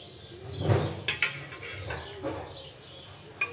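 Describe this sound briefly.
A steel spoon scraping and clinking against a steel plate and a cut-glass bowl, with irregular light clinks and knocks as crumbled food is scraped into the bowl and handled.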